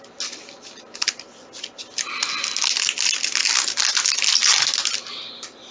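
Foil trading-card pack wrapper being torn open and crinkled by hand: a few light crackles, then a dense run of tearing and crinkling for about three seconds in the middle.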